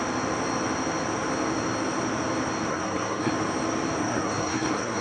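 Steady background noise, an even hiss with faint high-pitched whines, and no distinct event.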